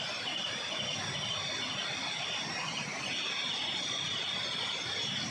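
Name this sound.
insects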